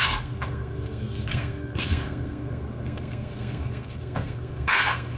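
A plastic dough scraper scraping across a floured table under very wet ciabatta dough: three short scrapes about two to three seconds apart, over a faint steady low hum.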